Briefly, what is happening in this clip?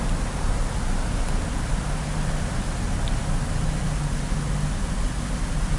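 Steady low background rumble with a faint hum, holding at an even level with no distinct events.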